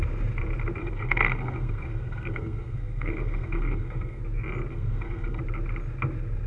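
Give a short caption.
Steady wind rush and low buffeting from airflow over a camera mounted on a hang glider's wing in flight.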